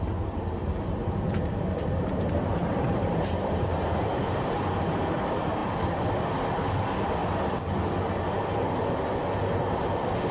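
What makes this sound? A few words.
train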